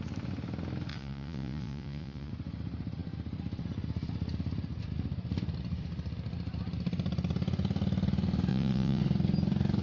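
An engine running steadily with a low hum, growing louder in the second half.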